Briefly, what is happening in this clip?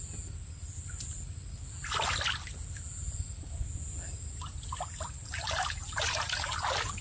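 Hands groping and stirring in shallow muddy water: scattered small splashes and trickles, coming and going.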